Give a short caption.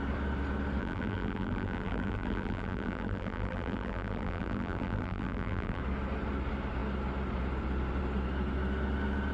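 Fun Boost race car's engine running steadily at speed, heard from inside the cockpit with a heavy low drone and road and wind noise; the engine note shifts only slightly throughout.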